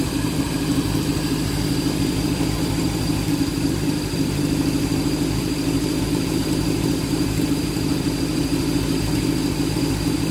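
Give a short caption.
1929 Peugeot 190S's small four-cylinder engine running steadily.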